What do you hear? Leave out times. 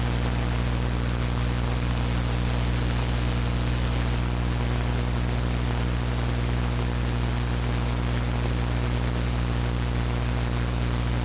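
Steady electrical hum and static hiss from a faulty recording chain, with no speech.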